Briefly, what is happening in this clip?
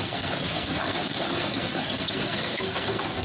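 Fowler steam roller running as it drives forward.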